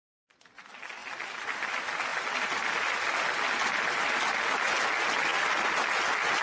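Audience applauding, fading in from silence about half a second in and growing steadily louder.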